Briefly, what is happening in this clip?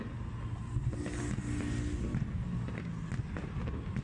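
Aerial fireworks display: shells bursting in a continuous run of booms and bangs over a deep rumble.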